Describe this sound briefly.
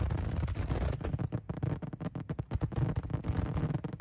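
Finale barrage of firework display shells launching from racked mortar tubes: dozens of lift charges firing in rapid, overlapping succession.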